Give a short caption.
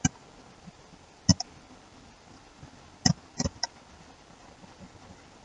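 Computer mouse buttons clicking, about nine short sharp clicks at irregular spacing, some in quick pairs, with near silence between them.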